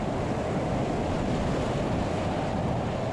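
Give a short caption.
Whitewater of a steep boulder-garden creek at about 1280 cfs rushing loudly and steadily, with water and wind buffeting the microphone.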